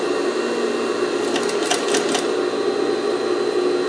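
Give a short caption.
Singer 241-12 industrial lockstitch sewing machine stitching a test seam through a vinyl strip to check the newly adjusted thread tensions. Its motor hums steadily, and several short runs of rapid needle clatter come through.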